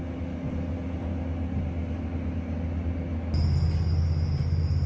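A vehicle engine idling with a steady low hum. About three and a half seconds in, the hum grows louder and a steady high-pitched whine joins it.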